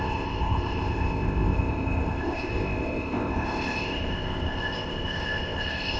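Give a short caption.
New York City Subway R160 train pulling into the station off a curve, its wheels squealing in steady high tones over the low rumble of the cars. The sound grows a little louder as it nears.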